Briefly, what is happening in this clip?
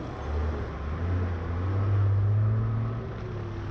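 Car driving on a wet road: steady road and engine noise.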